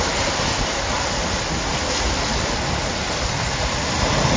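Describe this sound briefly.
Ocean surf breaking over a rocky reef and washing into tide pools, a steady rushing wash, with wind buffeting the microphone in low, gusty rumbles.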